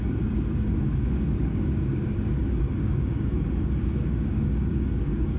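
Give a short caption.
Steady cabin noise inside a Boeing 737-800 in flight: a loud, unbroken low rumble of airflow and engine drone from its CFM56 jet engines, with a faint thin high whine through most of it.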